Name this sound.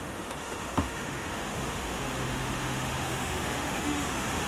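robot vacuum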